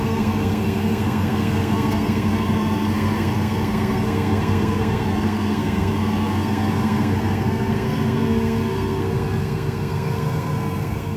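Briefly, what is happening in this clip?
Hitachi amphibious excavator's diesel engine running steadily under load while its boom and bucket work. A few short sharp metallic clicks are heard along the way.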